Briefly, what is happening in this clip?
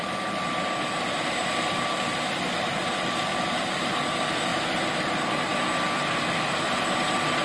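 John Deere S780 combine running while harvesting soybeans.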